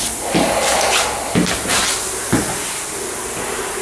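Three dull thumps about a second apart, with rustling between them.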